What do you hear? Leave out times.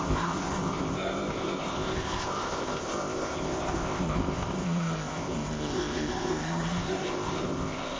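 Onboard sound of a 125cc two-stroke shifter kart engine at racing speed, its revs climbing and dropping again and again as it brakes into corners and accelerates out, with wind and road noise underneath.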